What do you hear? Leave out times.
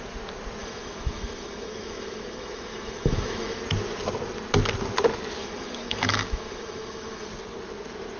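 Honeybees buzzing around an open hive, a steady hum.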